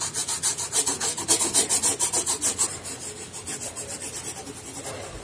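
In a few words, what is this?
colored pencil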